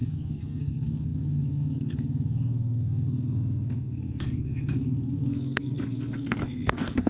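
A steady low rumble, with a quick run of clicks and knocks in the last two seconds.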